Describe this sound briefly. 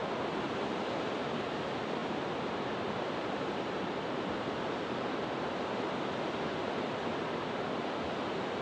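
Steady rushing hiss of the Sankai Falls, a tall mountain waterfall.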